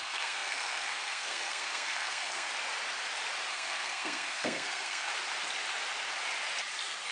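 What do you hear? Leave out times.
A steady hiss.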